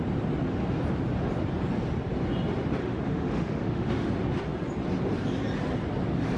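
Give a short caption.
Container freight train's wagons rolling past below, a steady rumble of wheels on rail with a few faint high wheel squeals.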